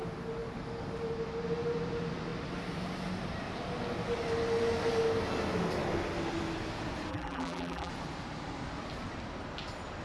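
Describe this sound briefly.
City street traffic: a steady rumble of passing vehicles.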